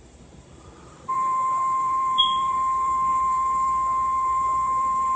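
NOAA Weather Radio warning alarm tone: a single steady 1050 Hz tone that starts about a second in and holds, played through a computer's speakers. It signals that a warning broadcast follows. A brief higher blip sounds over it about two and a half seconds in.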